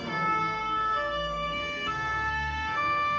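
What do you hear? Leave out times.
Scania P410 fire engine leaving on an emergency run.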